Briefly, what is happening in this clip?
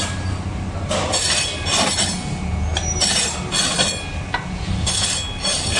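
Electric rotary-blade meat slicer running with a steady motor hum while blocks of palm sugar (gula melaka) are pushed against the spinning blade.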